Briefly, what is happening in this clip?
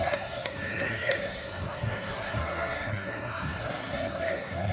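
A basketball bouncing on a hardwood gym floor during a game, with the voices of players and spectators around it in the gym.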